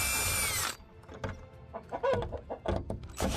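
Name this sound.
cordless drill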